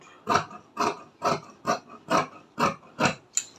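Dressmaking scissors cutting through folded duchess satin fabric: a run of about seven short snips, a little over two a second, as the blades close stroke after stroke along the measured line.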